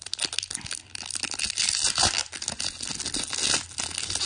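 Foil wrapper of a Pokémon trading-card booster pack being torn open and crinkled by hand: a run of crackling, tearing noise with many sharp crinkles.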